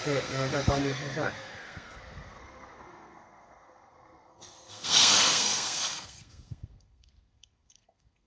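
A 12 V portable high-pressure PCP air compressor's motor is switched off and spins down in a falling whine. About four and a half seconds in, compressed air at 30 MPa vents in a loud hiss for about a second and a half as the bleed screw on the gauge fitting is opened, followed by a few faint clicks.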